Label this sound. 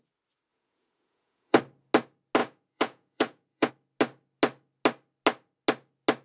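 pliers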